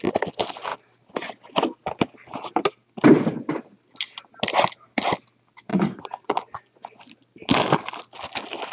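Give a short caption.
Plastic shrink-wrap on a trading-card box crinkling and tearing as it is pulled off by hand, among taps and scrapes of the cardboard box being handled.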